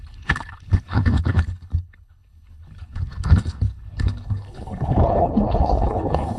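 Sea water sloshing and splashing around a camera held at the waterline, with low rumbling buffets, then a dense muffled rushing and bubbling from about two-thirds of the way in as the camera goes under among descending scuba divers.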